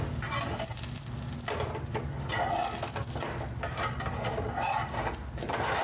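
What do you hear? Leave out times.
A slice of French toast sizzling as it fries in a pan, with scattered short clicks and scrapes over the steady sizzle.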